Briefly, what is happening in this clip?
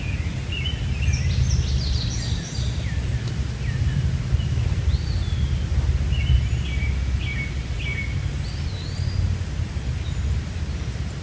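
Small birds chirping and singing throughout over a steady low rumble.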